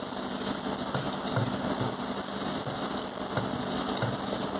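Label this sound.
falling seeds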